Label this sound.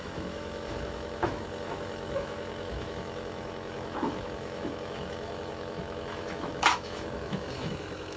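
nebulizer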